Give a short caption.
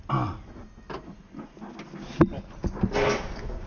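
Gloved hands working a sheet-metal piece into the rusty cab floor corner under the door pillar: scraping, clinking and handling knocks.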